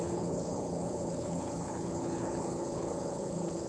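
Steady insect chorus, an even high-pitched drone, over a faint low steady hum.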